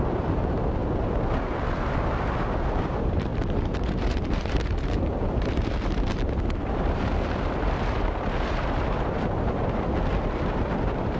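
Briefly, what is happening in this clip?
Freefall wind rushing over a camera microphone during a skydive.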